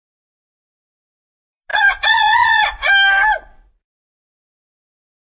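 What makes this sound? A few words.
rooster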